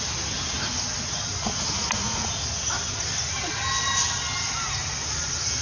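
Outdoor background with a steady low rumble and faint, short, high chirping calls, broken by one sharp click about two seconds in.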